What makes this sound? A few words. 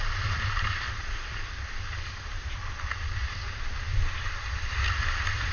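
skis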